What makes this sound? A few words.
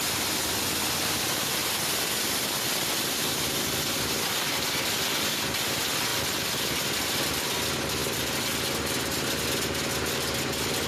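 wood crusher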